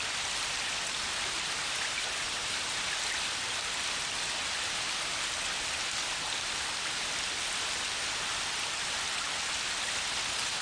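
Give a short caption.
Creek water running, a steady, faint hiss with a few small ticks.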